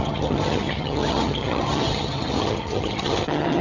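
Insulating oil dripping and trickling inside the tank of a 33 kV on-load tap changer as it is drained and flushed. About three and a half seconds in, this gives way abruptly to a louder, steady low hum.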